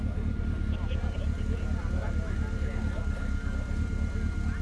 Glenshire, York, UK - Motorcycle Wheelie World Championship 2018 ...
Motorcycle Wheelie World Championship 2018 ... Elvington ... pit lane prior to the riders briefing ... lavalier mics clipped to baseball cap ...